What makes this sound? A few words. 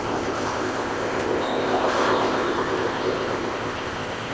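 ocean waves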